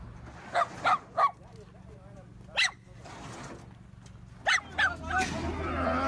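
Caged dogs barking: three barks in quick succession about a second in, one near three seconds and two more near five seconds, over a low steady hum.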